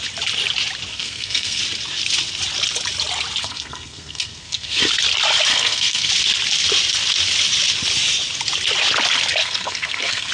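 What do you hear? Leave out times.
A small dog wading through a shallow, muddy ditch, its steps sloshing and splashing the water in uneven bursts.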